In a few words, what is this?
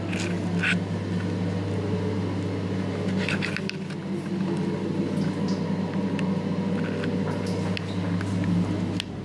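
hum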